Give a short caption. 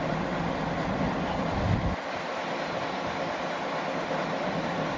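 Engines of the vintage M120.4 'Věžák' and M131.1 'Hurvínek' railcars running as the train pulls away slowly.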